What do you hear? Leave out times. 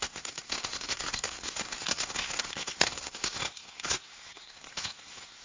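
Chickens scratching and pecking through dry teak-leaf mulch.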